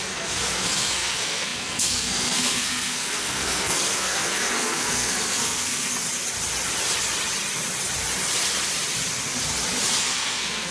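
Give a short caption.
Steady hissing machinery noise of a plastic strapping-band production line, with a few sharp clicks.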